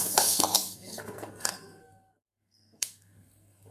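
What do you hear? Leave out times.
Perforated metal skimmer stirring black sesame seeds as they dry-roast in a metal pan.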